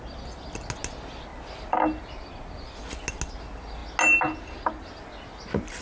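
Small glass spice dishes clinking and tapping as they are handled and emptied into a mixing bowl: scattered light clicks with a few louder clinks, the strongest about one and a half seconds in and about three and a half seconds in.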